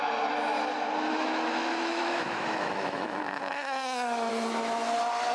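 Race car engine running hard up a hill-climb road, its note climbing steadily for about two and a half seconds, then dropping away and climbing again from a lower pitch from about four seconds in.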